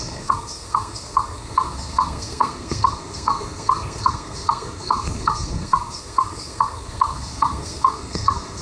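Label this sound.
animal call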